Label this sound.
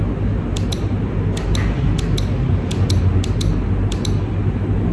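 pencil on paper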